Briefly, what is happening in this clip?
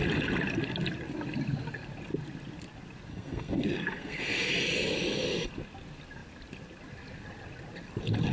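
Scuba diver breathing through a regulator underwater.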